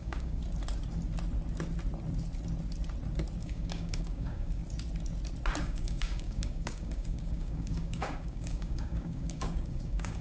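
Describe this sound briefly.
Wood fire crackling in a brick fireplace: irregular sharp snaps and pops from the burning firewood, with a handful of louder pops scattered through, over a steady low rumble.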